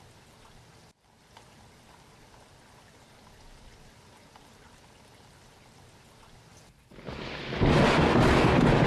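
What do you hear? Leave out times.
A steady, faint hiss of rain.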